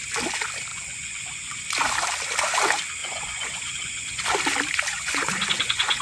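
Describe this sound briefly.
A frog calling.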